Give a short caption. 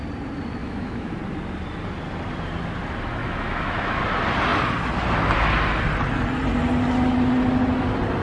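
A road vehicle passing by.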